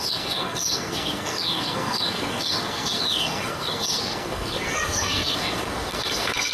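Birds chirping outdoors: a quick, continuous run of short, high, falling chirps, with a louder, harsher call near the end.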